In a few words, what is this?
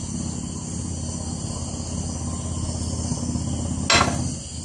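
cricket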